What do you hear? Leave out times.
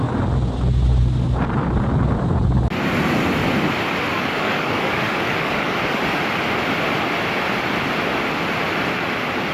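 Wind buffeting the microphone over rushing water and a low hum, heard from the water below a waterfall.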